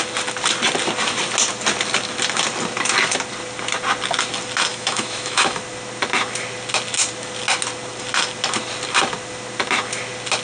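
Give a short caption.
Packing tape on a cardboard box being picked at and cut with scissors: a long run of irregular sharp clicks, snips and crackles of tape and cardboard.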